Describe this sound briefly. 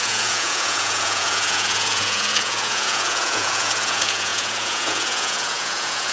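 Upright vacuum cleaner running steadily on carpet, its motor giving a constant whooshing hum, with a few short knocks and rattles of debris being picked up.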